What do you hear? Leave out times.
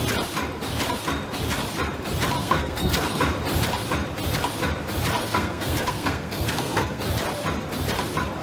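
Paper soup-bowl forming machine running in production, a continuous mechanical clatter of clanks and clicks.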